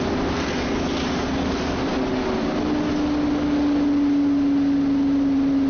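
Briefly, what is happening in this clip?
Interior sound of a Nova Bus transit bus under way.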